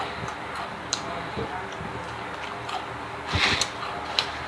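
Chewing crunchy Doritos tortilla chips: scattered small crisp clicks, with one louder crunch about three and a half seconds in.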